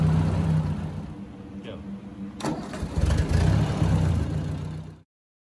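1956 Ford 600 tractor's four-cylinder gasoline engine running just after being started on its freshly cleaned carburetor. It falls off about one and a half seconds in, a sharp click comes about two and a half seconds in, and then it picks up again before the sound cuts off abruptly near the end.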